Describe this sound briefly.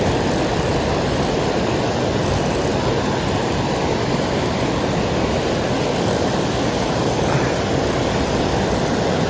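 Steady rushing noise of river water pouring over a dam spillway.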